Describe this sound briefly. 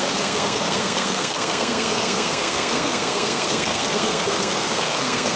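Steady rain-like hiss with an even level throughout, the masking background sound of a subliminal track.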